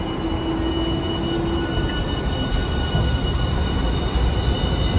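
Hiroden low-floor articulated tram moving slowly past on its rails: steady high electric tones over a low rumble of wheels on track that grows louder toward the end.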